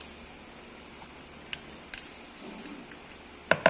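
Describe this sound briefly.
A metal fork clinking against bowls while egg yolks are scraped out into bread dough: a few separate clicks.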